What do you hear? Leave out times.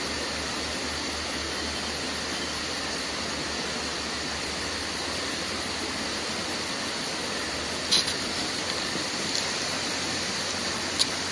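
Steady even hiss.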